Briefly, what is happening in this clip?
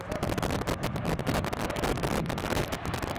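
Loud roar of a formation of NF-5 jet fighters passing low overhead.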